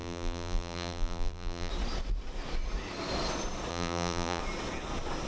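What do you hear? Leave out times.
Kobelco hydraulic excavator running under load as it swings and loads broken concrete slabs, with the concrete scraping and clattering against the steel bed of a crawler dump carrier and a few brief high metallic squeals.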